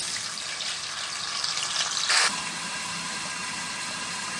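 Potato slices frying in hot oil in a kadai: a steady sizzling hiss, with a brief louder burst about two and a half seconds in.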